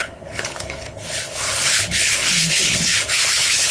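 A hand rubbing a sheet of glittery adhesive-backed paper down onto a board, pressing it flat so it sticks: repeated scraping strokes that grow louder after the first second or so.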